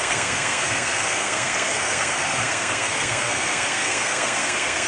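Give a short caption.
Steady rain falling on a corrugated metal roof overhead and on the wet swamp ground, an even hiss with no breaks.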